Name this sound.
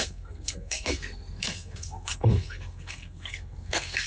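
hand tool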